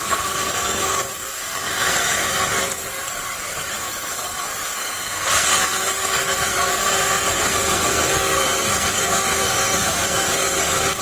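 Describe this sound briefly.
Log bandsaw mill running and cutting rubberwood: a steady machine hum under the harsh hiss of the blade in the wood.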